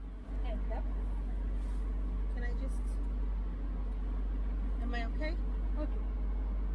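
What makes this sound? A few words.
car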